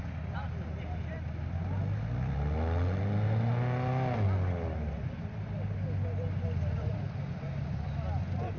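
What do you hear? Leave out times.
Off-road vehicle engines revving up and down in deep mud, several times over a steady idle, with voices in the background.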